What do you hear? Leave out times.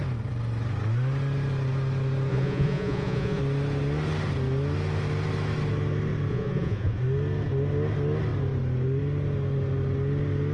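Snowmobile engine running at a steady cruise.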